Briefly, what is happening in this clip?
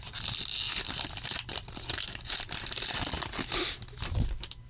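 A Topps Archives baseball card pack wrapper being torn open and crinkled, with small clicks and rustles of the cards being handled.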